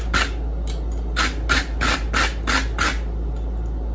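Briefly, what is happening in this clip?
Hand wire brush scrubbing scale off a hot forged steel hook held on the anvil.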